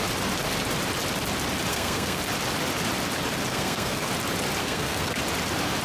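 Heavy downpour of rain falling steadily, an even, unbroken hiss of rain.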